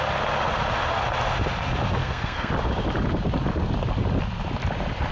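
Wind buffeting the microphone in uneven gusts, over the steady low hum of a running vehicle engine.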